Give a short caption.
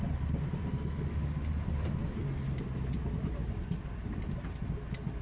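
Jeep Wrangler engine running as it drives along a bumpy dirt track, with scattered sharp rattles and clicks from the body over the ruts.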